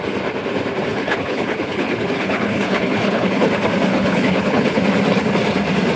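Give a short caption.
Saxon IV K narrow-gauge steam locomotive working a passenger train, its exhaust chuffing and the carriages' wheels clattering on the rails. The sound grows steadily louder as the train approaches and passes close by.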